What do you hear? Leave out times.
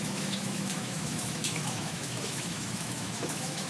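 Steady rain falling on paved ground, with many sharp drop hits scattered throughout.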